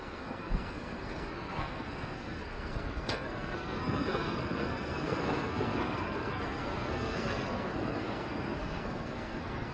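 Ocean surf washing over and around a rock ledge: a steady rush of breaking, foaming water, with some wind on the microphone. A brief sharp click sounds about three seconds in.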